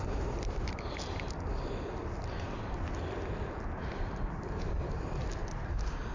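Close-up handling noise while a small bass is unhooked from a small fishing lure: scattered sharp clicks and rustles over a steady low rumble.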